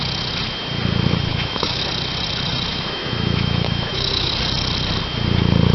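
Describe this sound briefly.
Cat purring steadily.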